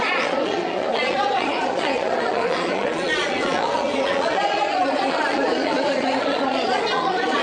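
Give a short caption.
A crowd of people talking over one another: steady, overlapping chatter with no single voice standing out.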